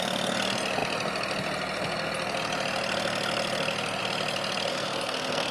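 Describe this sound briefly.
Engine of a small Ödbjörn forestry forwarder running steadily as the machine drives loaded with logs.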